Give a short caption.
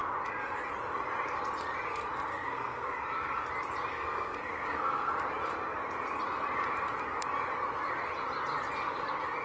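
A steady, dense chorus of many waterfowl calling together, with short, high bird calls scattered through it.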